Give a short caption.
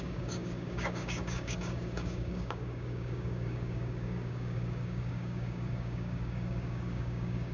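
Black marker pen scratching on a paper sticker label in many short, quick strokes, over a steady low hum.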